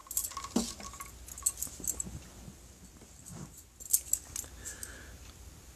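A scattered series of light clicks, taps and clinks close to the microphone, bunched near the start and again about three and a half seconds in, as of small objects being handled.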